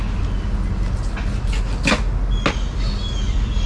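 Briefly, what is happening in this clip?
A songbird calling repeatedly in short chirping phrases over a steady low outdoor rumble.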